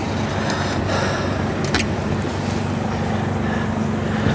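Heavy diesel truck engine running steadily, with a single short click about two seconds in.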